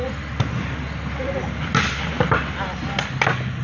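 A volleyball being struck by players' hands during a rally: a handful of sharp slaps, the loudest about two seconds in.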